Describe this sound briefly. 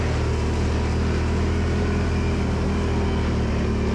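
ATV engine running steadily while riding.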